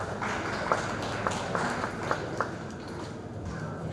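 Audience applauding in a hall, with several sharp, louder clicks standing out through the middle.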